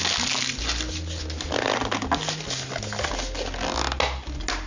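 Clear plastic shrink-wrap being peeled and crinkled off a small plastic toy container can. Near the end there are two sharp clicks as the can's snap-on lid is pried at.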